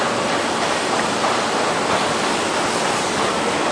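A steady rushing noise at an even level, with no distinct call or knock standing out.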